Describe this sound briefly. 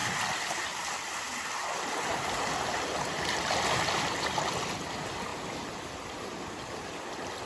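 Small sea waves washing and breaking over shore rocks.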